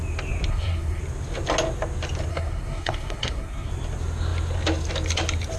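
Scattered clicks and knocks of a plastic circuit breaker and its wires being handled in an open house breaker panel. The loudest knock comes about one and a half seconds in and a cluster comes near the end, over a low steady background hum.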